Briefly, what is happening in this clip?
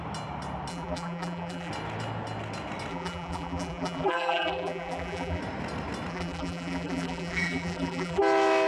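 Diesel freight locomotive air horns sounding several blasts of a multi-note chord over steady train and diesel engine noise.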